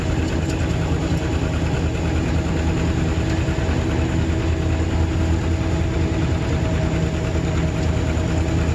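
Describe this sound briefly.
John Deere 630's two-cylinder engine running steadily under load while driving a finish mower, heard loud and close from the driver's seat.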